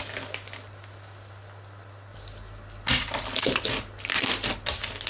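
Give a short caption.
Crunchy slime studded with small beads being squeezed, pressed and stretched by hand, crackling in short irregular bursts.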